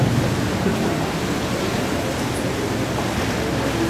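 Steady background noise of a hall, room tone and recording hiss, with no distinct sound standing out.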